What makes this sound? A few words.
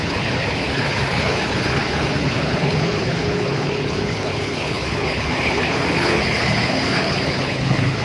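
traffic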